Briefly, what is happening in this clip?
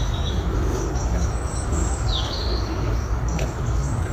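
Small birds chirping and twittering in the roadside trees, short high calls scattered through, over a steady low outdoor rumble.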